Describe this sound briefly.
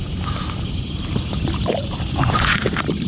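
Water lapping and sloshing around a small inflatable boat, with scattered sharp clicks and knocks from handling a landed largemouth bass and fishing tackle.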